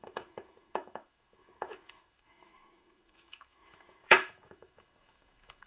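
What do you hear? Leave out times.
Plastic clicks and knocks from a Dremel 757 NiCad battery pack's case being handled and pressed together by hand.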